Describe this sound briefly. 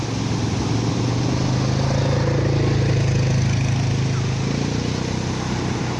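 Surf washing up a sand beach, with wind on the microphone.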